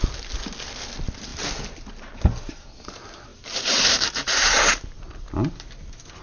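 Plastic packaging crinkling and rustling as a thermal label printer is handled, with a single knock about two seconds in. About three and a half seconds in comes a loud tearing hiss lasting about a second as the protective plastic film is peeled off the printer's clear lid.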